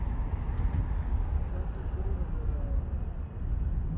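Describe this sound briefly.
Steady low road and engine rumble heard from inside a moving car.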